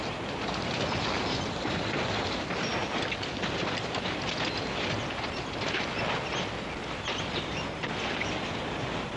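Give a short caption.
Footsteps crunching and scuffling on a dry dirt and gravel trail, with horses moving about: a rough, continuous crunching with louder bursts of quick steps.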